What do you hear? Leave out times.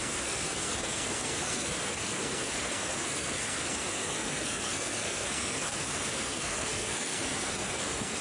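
Steady, loud rush of a waterfall and a fast-flowing mountain stream.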